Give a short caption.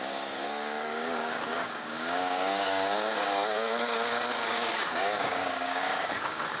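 Husaberg TE 300 two-stroke enduro engine revving up and dropping back again and again as the bike rides a dirt trail, heard from the bike-mounted camera.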